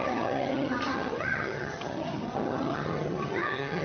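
Young children's high voices chattering and calling out over a murmur of other voices in a large hall; a child's voice rises in pitch near the end.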